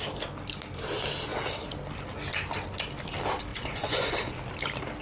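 Eating sounds: chewing, with many small clicks and crackles as fingers tear a curried whole chicken and work through rice.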